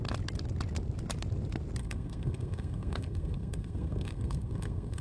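Fire crackling: a steady low rumble with irregular sharp pops and snaps.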